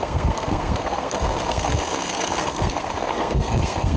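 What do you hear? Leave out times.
Steady rain falling, a continuous hiss, with irregular low rumbling gusts throughout.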